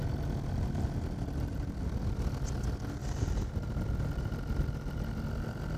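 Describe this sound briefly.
Motor paraglider's engine and propeller running steadily in flight: a steady whine over a dense low rumble.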